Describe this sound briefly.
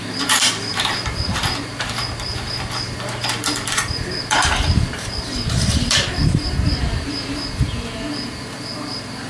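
Handling clicks on a brass pin-tumbler lock cylinder clamped in a vise as the key is pulled out and the picking tools are brought in.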